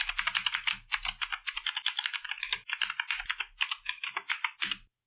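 Typing on a computer keyboard: a quick, steady run of keystrokes that stops about four and a half seconds in.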